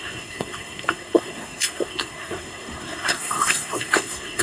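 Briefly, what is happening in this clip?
A person chewing a mouthful of food with the mouth close to the microphone.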